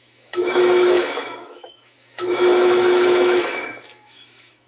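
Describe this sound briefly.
Washing machine motor driving the transmission pulley by belt in the wash direction.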